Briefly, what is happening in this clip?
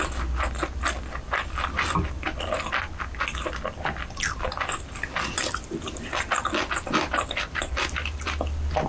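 Close-miked wet chewing and lip smacking: a dense run of small moist clicks that comes in clusters with short pauses between mouthfuls.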